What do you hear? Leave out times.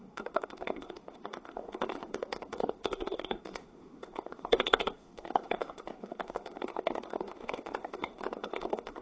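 Continuous fast typing on a Norbatouch rπ Topre-style keyboard with stock Novatouch domes, lubed 205g0 sliders and SA Magica keycaps.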